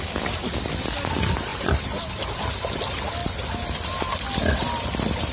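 A big litter of piglets and their sows grunting and squeaking, many small calls overlapping, with one louder short knock about one and a half seconds in.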